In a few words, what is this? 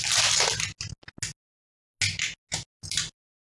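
wafer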